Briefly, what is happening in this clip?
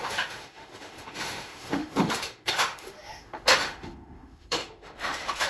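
Plastic toy parts and packaging being handled: a handful of sharp knocks and clatters spread out, with plastic rustling between them.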